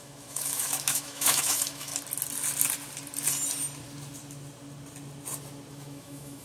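Close-miked biting and chewing of a Carl's Jr. Western Bacon burger: a run of crisp, crackly mouth noises for about three seconds starting half a second in, then softer chewing. A faint low hum runs underneath.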